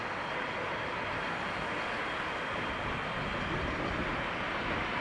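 Boeing 747's four jet engines during the landing roll-out: a steady rush of jet noise that slowly grows louder.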